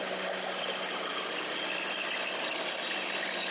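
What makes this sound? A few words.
diesel engine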